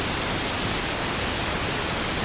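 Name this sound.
static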